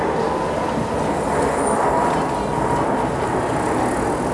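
Boeing 747-8F freighter passing overhead, its four GEnx-2B turbofan engines giving a steady jet rumble with a thin whine on top.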